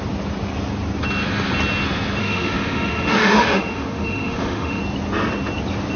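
A large forklift's reversing alarm beeping, a single high tone about twice a second as it backs away, over a steady low hum, with two short bursts of noise, one midway and one near the end.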